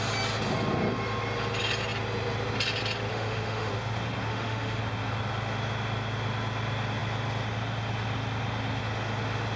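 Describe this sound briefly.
Diesel engine of a heavy tri-axle tow truck running at a steady speed, a constant low drone.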